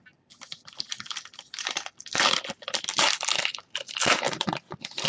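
Crinkly plastic wrapping around trading cards being handled, rustling and crackling unevenly, with one sharp snap about four seconds in.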